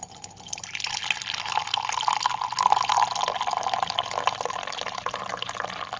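A dark liquid poured in a stream into a ceramic mug, splashing as it fills. It starts faint, grows louder about half a second in, and stops abruptly near the end.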